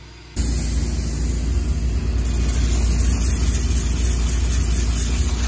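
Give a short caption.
Steam cleaner running, its nozzle jetting steam with a steady hiss over a low machine hum.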